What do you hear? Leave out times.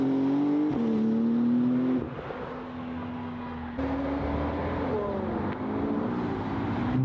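Several sports cars accelerating hard one after another, among them a Porsche 911, a Ferrari and a Lamborghini Gallardo Spyder: each engine note climbs with the revs and drops sharply at every upshift.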